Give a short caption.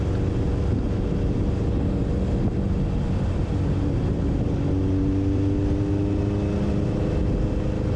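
Honda CB750 K0's inline-four engine running at speed through a Delkevic stainless 4-into-1 megaphone exhaust, over a rush of wind and road noise.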